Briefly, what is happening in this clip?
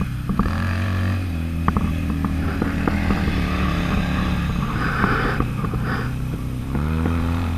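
Off-road vehicle engines, a side-by-side UTV and a quad, revving and easing off as they drive through sand, their pitch rising and falling again and again.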